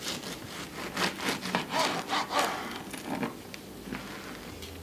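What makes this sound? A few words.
knife cutting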